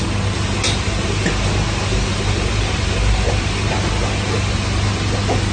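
Steady low electrical hum with a hiss over it, and a couple of faint clicks about a second in.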